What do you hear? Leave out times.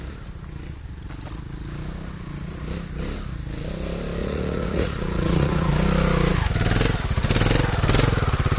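Trials motorcycle engines on a steep dirt climb.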